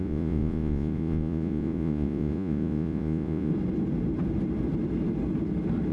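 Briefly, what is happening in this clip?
Cabin noise inside a Boeing 737-800 taxiing: a steady low rumble from its CFM56-7B engines at taxi power, heard through the cabin wall.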